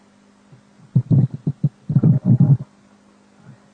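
A steady low electrical hum on the recording line, with a run of muffled low rumbling bumps for about a second and a half in the middle.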